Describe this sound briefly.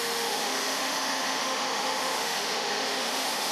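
Vacuum cleaner motor running steadily with a whining tone over a rush of air.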